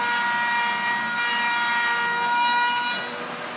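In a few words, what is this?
router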